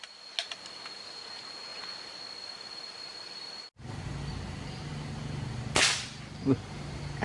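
PCP air rifle shot: a loud, sharp crack about five and a half seconds in, followed under a second later by a dull thump. A fainter sharp crack comes about half a second in.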